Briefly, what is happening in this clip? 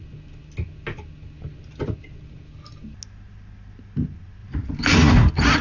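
Cordless drill driving screws into metal plates in short runs.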